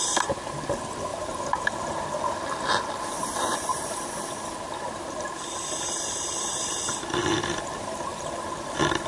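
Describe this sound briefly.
Scuba regulator breathing underwater: hissing inhalations alternating with bubbling exhalations.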